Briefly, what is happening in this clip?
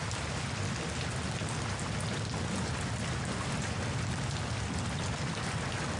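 Steady rain falling, with many separate drop hits heard as small ticks over an even hiss and a low rumble.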